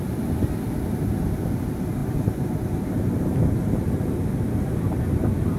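Steady rumble of heavy surf breaking on a sandy beach, mixed with wind buffeting the microphone.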